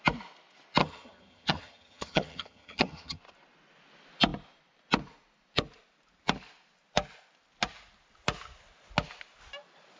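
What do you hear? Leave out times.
Bamboo being chopped with a blade.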